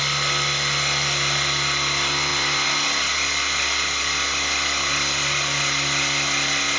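Milling machine spindle running at high speed while a small solid-carbide end mill cuts into a hardened steel hand file: a steady whine with a high-pitched tone over a lower hum. The cutter is biting into the hardened steel without trouble.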